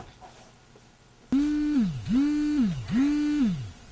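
A mobile phone vibrating for an incoming call: three buzzes about a second apart, each starting abruptly, holding a steady hum, then sliding down in pitch as the vibration motor spins down.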